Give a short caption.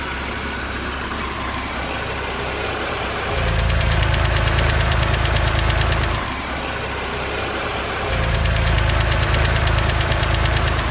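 BMW N52 straight-six engine idling steadily after the free fix for its hydraulic-lifter tick.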